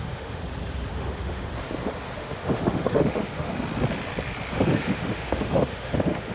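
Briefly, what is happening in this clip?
Heavy old construction machine's engine running steadily.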